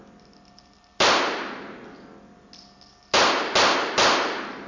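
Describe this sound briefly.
Five pistol shots from a semi-automatic target pistol.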